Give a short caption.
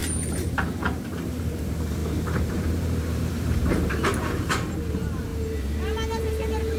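Tracked hydraulic excavator running steadily with a constant high whine over its engine hum while its bucket digs in a rocky stream bed.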